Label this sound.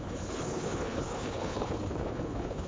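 background noise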